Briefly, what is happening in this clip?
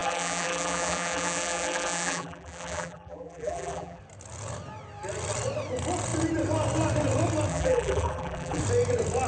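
High-powered competition pulling-tractor engine running at the sled. It idles unevenly.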